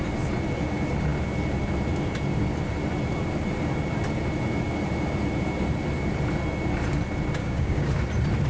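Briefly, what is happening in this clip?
Inside a moving city bus: the engine and tyres make a steady rumble, with a faint steady high whine and a few light rattles and clicks.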